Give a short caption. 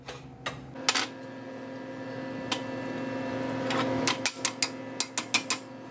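Hammer blows on a thin galvanized steel sheet laser-welded to stainless steel, testing whether the weld holds.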